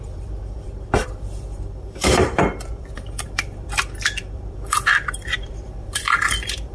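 Eggs cracked against the rim of a ceramic bowl and pulled open. Two sharp knocks about two and a half seconds in are the loudest, followed by scattered clicks and crackles of shell.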